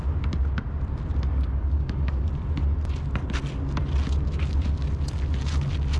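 Steady low rumble of wind on the microphone, with many sharp taps from a basketball being dribbled and players' sneakers moving on the hard court.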